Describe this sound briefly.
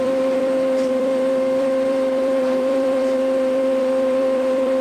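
A steady pitched hum: one low tone with its overtones, unchanging throughout.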